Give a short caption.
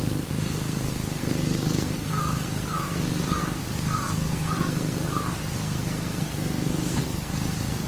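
Domestic cat purring steadily.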